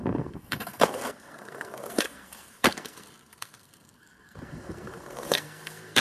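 Skateboard wheels rolling on stone paving, broken by sharp clacks of the board popping and slapping down; the loudest come about two and a half seconds in and near the end.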